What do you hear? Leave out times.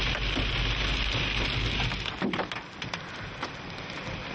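Heavy rain on a car, heard from inside with a low rumble underneath.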